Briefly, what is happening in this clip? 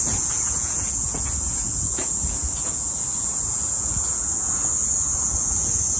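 Steady high-pitched insect chorus.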